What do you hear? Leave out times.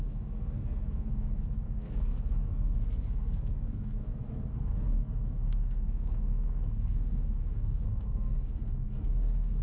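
Semi-trailer truck's diesel engine running under way, heard from inside the cab as a steady low rumble.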